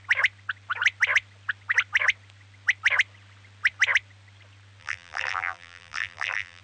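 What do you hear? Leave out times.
Quail calling: quick, sharp notes repeated in groups of two and three.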